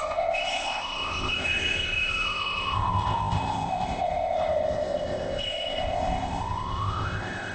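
Fire engine siren wailing as the truck passes, its tone climbing for about a second and a half, then sliding down for nearly four seconds, twice over.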